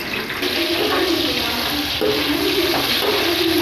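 Onions sizzling in hot oil in a metal pot, a steady crackling hiss. A sharp click comes about halfway through, after which the sizzle is a little louder.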